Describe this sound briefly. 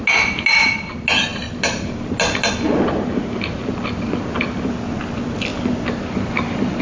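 Metal spoon clinking and scraping against a ceramic bowl while scooping paella rice.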